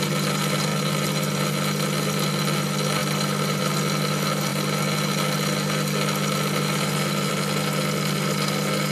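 A steady low hum that does not change, with no other sound on top of it.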